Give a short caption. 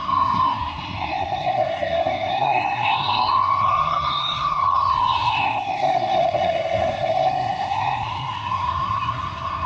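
Emergency vehicle siren wailing.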